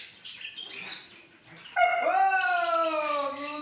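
A dog gives one long howl starting about halfway through, its pitch rising sharply at the start and then sliding slowly down.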